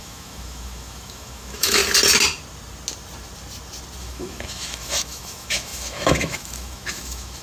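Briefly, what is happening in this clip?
A plastic mixing bowl being handled and sticky bread dough worked with a wooden spoon: scattered light knocks, clicks and scrapes.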